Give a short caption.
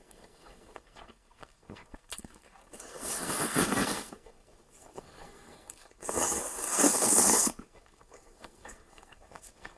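Close-miked slurping of yeolmu naengmyeon noodles, three long slurps, with crunchy chewing and mouth clicks in between.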